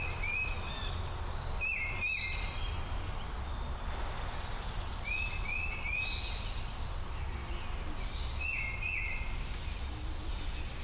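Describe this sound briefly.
Birds calling outdoors.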